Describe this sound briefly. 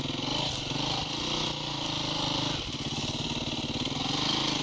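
Off-road motorcycle engine running while riding, its pitch rising and falling as the throttle opens and closes.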